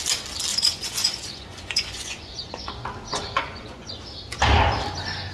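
Attachments being fitted by hand onto a Craftsman stainless-steel shop vac: light plastic clicks and rustles, then one loud knock against the vac about four and a half seconds in.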